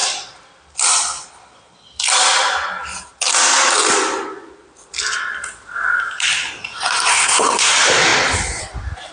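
Tesa low-tack painter's masking tape being pulled off the roll in a series of rasping strips. Each pull starts sharply and trails off, with an echo from the bare room.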